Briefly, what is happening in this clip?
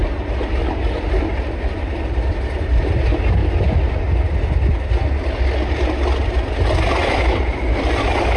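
West Coast Railways Class 37 diesel locomotive, its English Electric V12 diesel engine running with a heavy low rumble as it passes at close range.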